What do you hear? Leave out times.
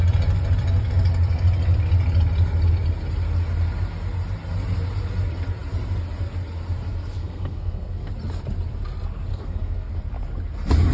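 Chevrolet Chevelle's 350 small-block V8 idling with a steady low exhaust rumble, heard close at the tailpipes.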